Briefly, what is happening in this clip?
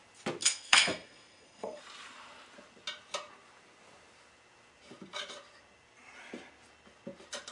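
Metal tire irons clinking and scraping against a spoked motorcycle wheel rim while the bead of a stiff tire is levered on, in a string of irregular clanks with a short metallic ring.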